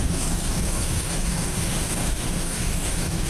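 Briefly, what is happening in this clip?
Mercury 225 outboard motor running at speed: a steady, even drone, with wind buffeting the microphone and the wake rushing.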